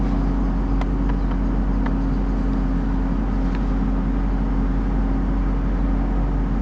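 Jaguar XK8's V8 engine idling steadily.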